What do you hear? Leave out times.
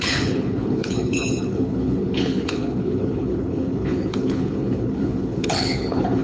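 Hoof nippers cutting through the wall of an overgrown horse hoof: irregular sharp snaps, several with a brief metallic ring.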